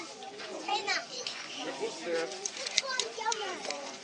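Several children's voices chattering and calling out, high-pitched and overlapping.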